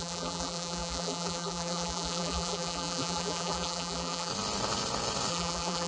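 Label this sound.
welding arc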